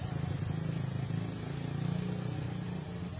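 Car engines running at low revs in slow traffic, a steady low hum.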